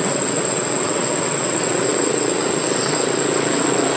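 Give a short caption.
Insects droning in the trees, one steady unbroken high-pitched tone over a constant low hiss.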